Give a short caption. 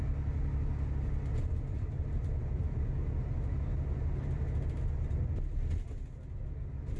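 Cabin noise inside a moving ADL Enviro400 MMC E40D double-decker bus: a steady low rumble of diesel engine and road noise.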